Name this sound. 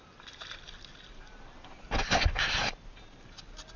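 fish splashing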